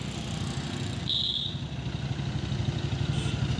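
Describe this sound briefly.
A car's engine running as the car moves slowly out of a parking lot.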